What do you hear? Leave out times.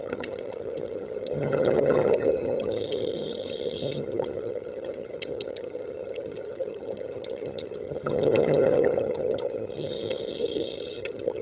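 A scuba diver's breathing heard underwater.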